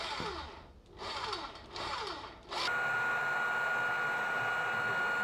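Four short rasping strokes of hand work on the outboard's gearcase, each falling in pitch. About two and a half seconds in, they give way to an outboard motor running steadily in a water test tank, with a constant high whine and the telltale jet of cooling water splashing into the tank, a sign that the water pump is working.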